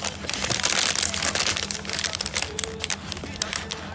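Plastic courier mailer bag crinkling and rustling as it is handled and cut open with scissors, densest in the first two seconds.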